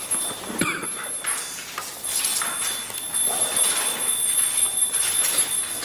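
Rustling of book pages being turned and leafed through, with a sharp knock about a second in.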